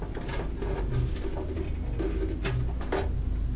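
Hands handling a metal-mesh-fronted desktop computer case: a series of light clicks and taps, the sharpest a little after two and a half seconds in, over a steady low hum. A low cooing recurs in the background.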